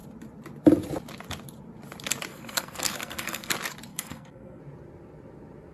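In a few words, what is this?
plastic bag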